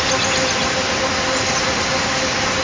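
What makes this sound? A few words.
ambience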